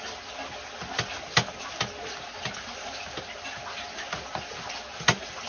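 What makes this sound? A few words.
spoon and pot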